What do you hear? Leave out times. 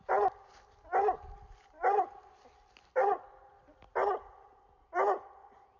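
Bluetick coonhound barking treed at a fox squirrel up the tree.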